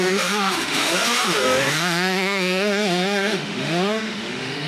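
Several motocross bikes racing, their engines revving up and down through the gears with overlapping pitches; one engine drops sharply and climbs again about one and a half seconds in.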